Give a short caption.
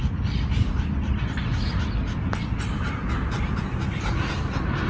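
Small dog panting, with scattered light clicks and rustles, over a steady low rumble.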